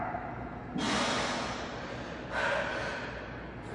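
A man's heavy, effortful breathing while pressing dumbbells on a bench: two loud, rushing breaths, the first about a second in and a longer one about two and a half seconds in.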